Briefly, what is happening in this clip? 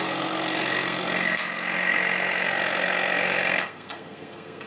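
Countertop vacuum sealer's pump motor running steadily as it draws the air out of a bag.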